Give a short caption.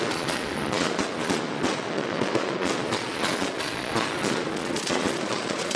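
Dense fireworks barrage: aerial shells and firecrackers banging continuously in quick, overlapping succession.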